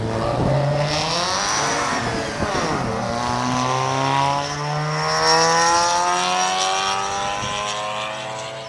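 Race car engine accelerating, its pitch rising steadily and its sound fading as the car pulls away. A thin high whistle runs over the engine note.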